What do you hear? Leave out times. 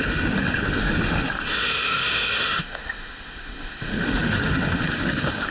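Scuba diver breathing underwater through a regulator.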